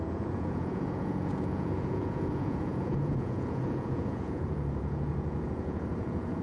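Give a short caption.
Detroit Diesel Series 60 inline-six diesel of an MCI D4000 coach, heard from inside the bus as it pulls away.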